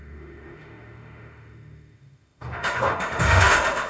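A man's heavy, effortful breathing while pressing a barbell on a bench: a long, low strained exhale, then a loud forceful breath in the last second and a half.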